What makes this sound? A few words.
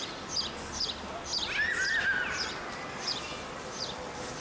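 bird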